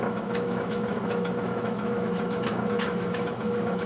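Drill press motor switched on and running steadily, the spindle and bit turning free above the bowling ball before drilling starts: an even hum with a faint steady whine.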